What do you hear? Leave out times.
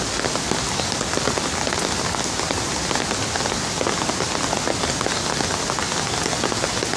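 Steady rainfall, with many sharp, close drops ticking among the patter.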